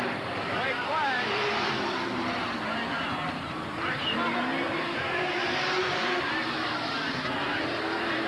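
Stock-car racing engines running around the track, their pitch rising and falling as the cars pass and throttle through the turns, with indistinct voices nearby.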